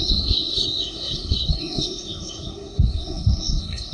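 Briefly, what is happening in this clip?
High, continuous chirping of birds in the background.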